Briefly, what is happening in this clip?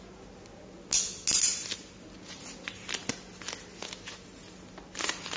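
Hand crimping pliers clicking and snapping as faston-type terminals are crimped onto wires.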